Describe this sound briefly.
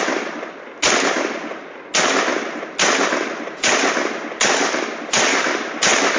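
Krinkov-style short-barrelled AK carbine fired shot by shot, about thirty-five shots in all, each ringing out with a short echo.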